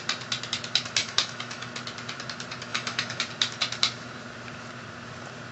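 Buttons pressed over and over in quick, irregular clicks, about eight or nine a second, as an ASMR trigger. The clicking stops about three and a half seconds in.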